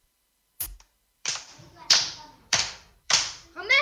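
A single low thump through the public-address microphone, then four sharp taps about 0.6 s apart, like a microphone being tapped or knocked. A child's voice starts near the end.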